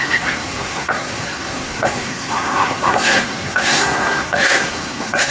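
A steel knife knocks and scrapes on a wooden chopping board as chopped green herbs are pushed off it into a bowl: about six separate knocks and a few scrapes. Farm fowl make short calls in the background.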